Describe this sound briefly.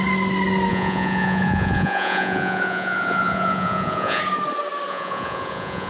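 A siren wailing.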